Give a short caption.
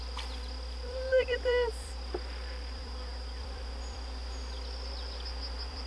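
Honeybees buzzing steadily around an opened wooden hive.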